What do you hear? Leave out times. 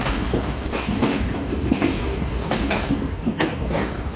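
Coaches of an express train running on the rails, heard from aboard: a steady low rumble with the wheels clattering irregularly over rail joints.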